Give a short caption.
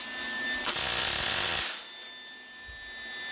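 Welder tack-welding sheet-metal pieces onto a body panel.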